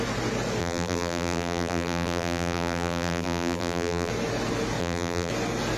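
Wheat thresher running steadily while wheat straw is fed through it: a loud, unbroken mechanical din with a constant hum under it.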